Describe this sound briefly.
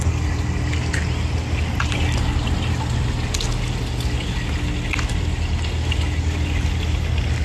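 Steady low machine hum.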